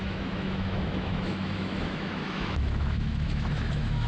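Wind buffeting the microphone over a steady outdoor background, the low rumble getting heavier about three-quarters of the way through.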